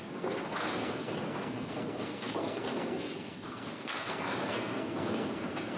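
Steady rumble of candlepin balls rolling on wooden lanes, with a few sharp knocks of balls and pins.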